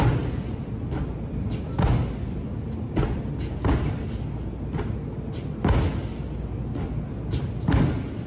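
A large inflatable ball bounced against the sand floor, with a thump about every two seconds: five strong ones and a few lighter knocks between.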